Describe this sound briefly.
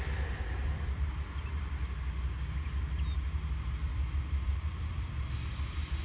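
Low, steady rumble of a Norfolk Southern diesel freight locomotive approaching from a distance.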